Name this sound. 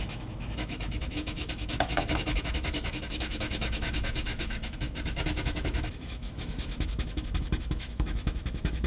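colored pencil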